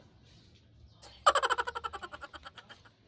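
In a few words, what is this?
chewing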